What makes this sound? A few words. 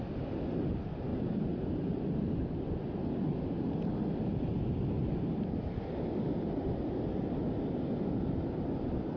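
wind and surf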